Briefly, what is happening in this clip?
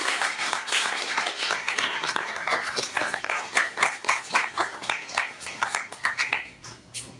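Audience applauding.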